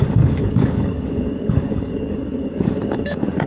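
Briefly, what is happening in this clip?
Small fireworks fixed to a quadcopter drone's arms pop and crackle irregularly.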